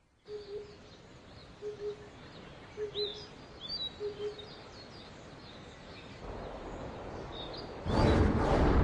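Birds chirping over a quiet outdoor ambience, with a low two-note call repeating about once a second. About seven and a half seconds in, a loud rushing whoosh swells up as a flying creature sweeps past.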